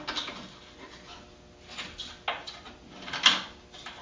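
Hand clamps and the wooden board being handled and set on a bandsaw sled: scattered small metal clicks and knocks, the loudest about three and a half seconds in.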